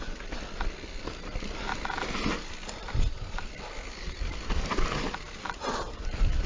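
Mountain bike riding down a rough dirt singletrack: tyres rolling over the ground with a low rumble, and the chain and frame rattling and clicking over bumps. It gets louder and rougher about two seconds before the end.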